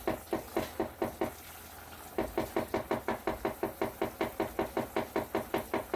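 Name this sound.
knife chopping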